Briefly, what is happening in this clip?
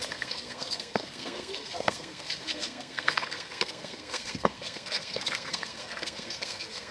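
Sounds of a streetball game: a basketball bouncing at irregular intervals on the court and players' shoes, with players and onlookers talking and calling out throughout.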